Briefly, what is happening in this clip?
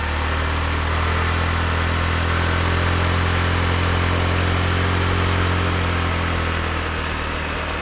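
Honda Click i scooter's single-cylinder engine running at steady throttle on the move, with road and wind noise.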